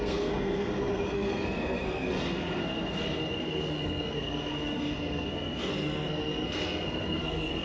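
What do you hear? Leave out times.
New York City subway train running on the track.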